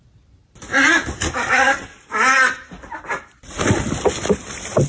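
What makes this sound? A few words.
duck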